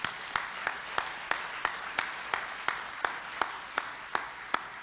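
Audience applauding in a hall, with one set of loud, evenly spaced claps about three a second standing out above the general clapping.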